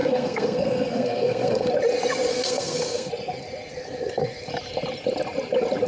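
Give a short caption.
Scuba diver breathing through a regulator underwater.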